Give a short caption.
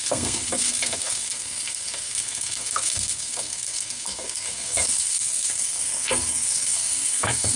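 Diced onion sizzling in hot oil in a nonstick wok.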